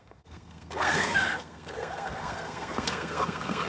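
Traxxas XRT RC monster truck's brushless electric motor whining up and down as it accelerates about a second in, with its sand paddle tires spraying sand. The sound then goes on steadily as the truck keeps driving.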